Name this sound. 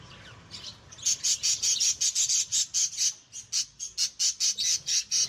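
budgie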